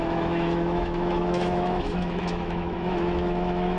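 Vauxhall Nova (Corsa A) rally car's engine heard from inside the cabin, running hard at high revs under acceleration. The pitch climbs slowly, with a brief break about two seconds in that fits a gear change. A few short ticks sound over it.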